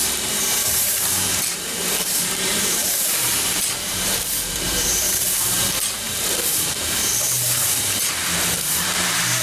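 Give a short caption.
Heidelberg T 10x15 windmill platen press running in a steady cycle while foil stamping, with a repeating mechanical clatter, clicks and puffs of air from each impression cycle.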